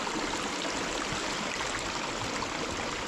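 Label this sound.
running water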